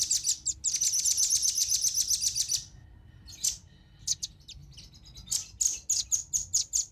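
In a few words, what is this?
nuthatch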